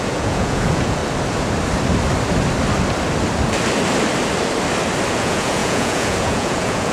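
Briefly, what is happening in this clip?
Ocean surf breaking and washing, a steady dense hiss with no single crashes standing out.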